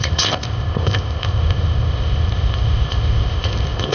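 Aluminium beer can cracked open about half a second in, a sharp double snap, with a fainter click soon after, over a low steady rumble. Near the end a sudden loud hiss with a steady hum cuts in.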